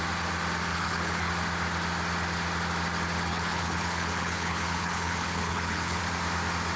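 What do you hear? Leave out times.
Car crusher's engine running steadily while its press plate comes down on an old Ford pickup.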